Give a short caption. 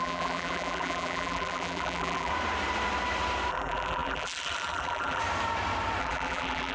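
Class 67 diesel locomotive's two-stroke V12 engine working steadily as it moves a rake of coaches, a constant rumble with whining tones that rise gently and fall back.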